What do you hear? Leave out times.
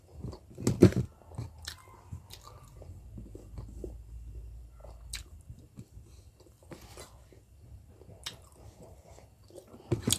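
A person eating fish tomato curry by hand, close to the microphone.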